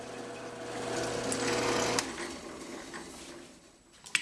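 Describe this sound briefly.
Drill press running, drilling a small hole into an aluminum block.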